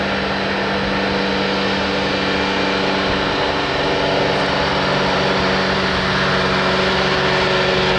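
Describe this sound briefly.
Steady engine drone with several held tones over a noisy hum, slowly growing louder.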